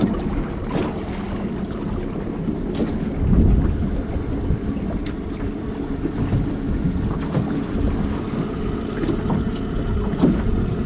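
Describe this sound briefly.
Small fishing boat's outboard motor running steadily, with wind buffeting the microphone.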